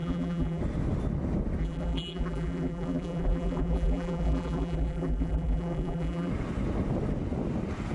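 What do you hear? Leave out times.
Steady low rumble of road traffic passing on the bridge.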